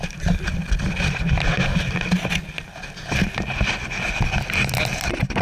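Handling noise on a body-worn action camera: a soccer ball held against it rubs and bumps the housing, making irregular knocks and scuffs that grow louder near the end.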